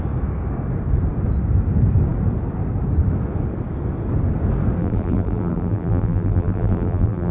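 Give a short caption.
Steady low rumble of jet aircraft noise across the airfield, with no clear engine whine standing out.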